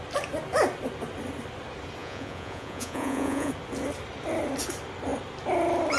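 25-day-old Schnoodle puppies whimpering and whining in short calls, with a brief falling squeal about half a second in and longer whines near the middle and near the end.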